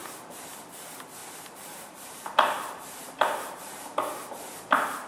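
Rubber brayer being rolled back and forth through printing ink to ink a printing plate: a sticky rolling hiss, with a sharper swish at the start of each stroke. The strokes come closer together and louder in the second half, roughly one every three-quarters of a second.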